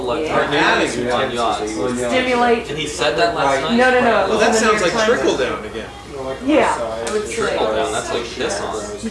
neoscenes: dinner with B&A